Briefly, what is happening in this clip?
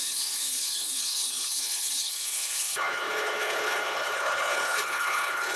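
Metalworking power tools in a string of separate takes.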